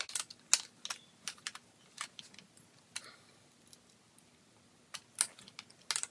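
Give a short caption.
Ratcheting wrench clicking and light metal knocks as it is worked on the tight nut of a right-angle drill attachment.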